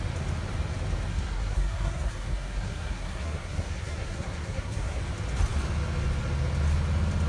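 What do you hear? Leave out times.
Alexander Dennis Enviro400 MMC double-decker on a Scania chassis, heard from inside the saloon while under way.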